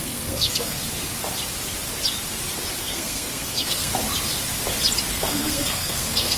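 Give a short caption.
Many short, high-pitched chirps, scattered irregularly, over a steady background hiss.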